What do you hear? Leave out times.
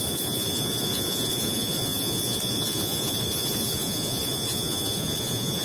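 Crickets chirring steadily: a continuous high-pitched trill over a soft, even hiss.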